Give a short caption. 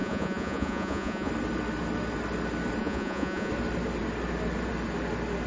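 Campbell Hausfeld 10 hp rotary screw air compressor running steadily, a loud machine drone with its cooling fan going and steady whining tones.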